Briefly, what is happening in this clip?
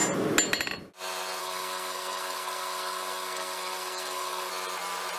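A hand hammer strikes a red-hot steel blade on an anvil in a fast, steady run of blows as the kukri blank is forged out.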